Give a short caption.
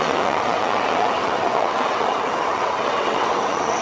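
Double-deck Renfe Rodalies electric commuter train running past close by.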